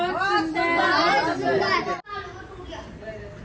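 Several people's voices talking over one another. They cut off suddenly a little over two seconds in, and quieter voices follow.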